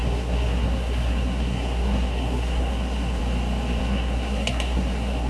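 Steady low electrical hum and fan hiss from a computer setup picked up by the microphone, with two quick clicks near the end.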